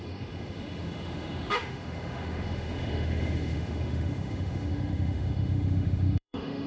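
A motor vehicle approaching on the road, its engine rumble growing steadily louder, with one short horn toot about one and a half seconds in. The sound cuts off suddenly near the end.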